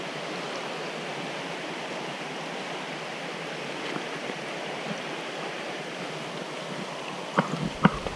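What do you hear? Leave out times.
Creek water flowing over rocks, an even rushing.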